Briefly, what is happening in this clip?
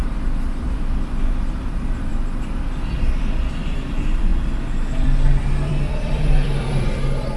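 Steady low rumble of a car idling at a standstill in traffic, heard from inside the car.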